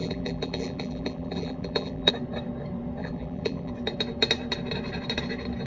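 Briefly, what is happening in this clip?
A metal spoon scraping and clinking against a ceramic cat-food bowl as wet food is spooned in.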